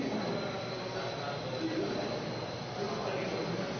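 Indistinct background voices over a steady noise, with a thin steady high whine running underneath.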